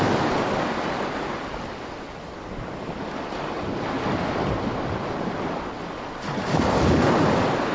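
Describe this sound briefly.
Waves washing in with wind.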